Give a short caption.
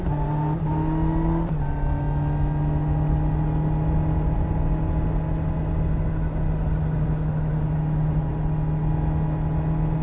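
Suzuki GSR 750's inline-four engine under way, heard from the rider's seat.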